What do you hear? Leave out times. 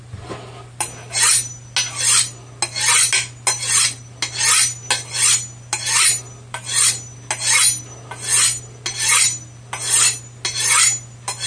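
Zwilling kitchen knife being honed on a honing steel.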